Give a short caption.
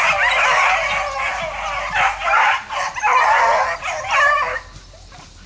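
A pack of beagles baying together in a dense, overlapping chorus. After a brief lull, single dogs give separate cries.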